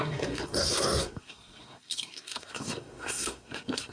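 Soft mouth sounds of eating instant noodles: a hissing slurp for about the first second, then quiet chewing with lip smacks and small clicks.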